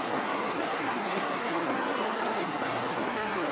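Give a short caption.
Shallow river rushing and splashing over rocks in small rapids, a steady, even rush of water.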